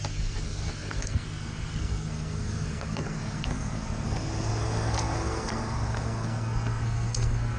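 A car driving along the street, its low engine hum growing louder through the second half. A few sharp metallic clicks from a wrench being worked on a chainsaw's bar nuts come over it, the sharpest near the end.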